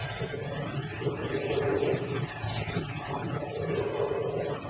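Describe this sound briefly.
Heavy-equipment engine running steadily: a loud, continuous drone whose tone swirls slowly without ever stopping.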